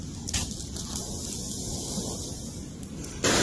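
A few faint clicks from the campfire and the stick in the coals, then near the end a sudden steady rush of breath blown through a blow tube into the campfire coals to fan them into flame; the blowing is the loudest thing.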